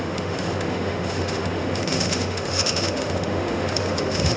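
Plastic gear cube being turned by hand: light clicking and rattling of its geared pieces, mostly in the second half, over a steady low hum.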